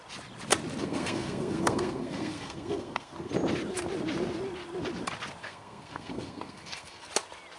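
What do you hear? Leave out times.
A few sharp knocks of a tennis ball being struck on a clay court.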